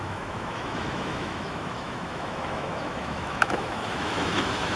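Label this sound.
ocean surf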